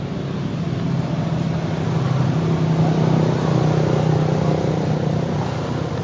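A motor vehicle's engine hum that grows louder over the first three seconds or so and then eases off.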